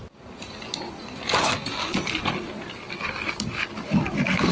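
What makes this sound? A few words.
handling noise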